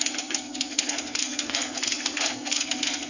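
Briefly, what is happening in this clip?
Lever chain hoist (come-along) ratcheting in rapid clicks as its handle is pumped, tensioning chains that pull a damaged car body back into shape.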